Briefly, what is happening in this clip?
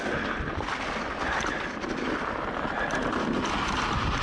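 Mountain bike riding down a trail over dry fallen leaves: the tyres crunch and rustle through the leaf litter, and the bike rattles and knocks over bumps all the way.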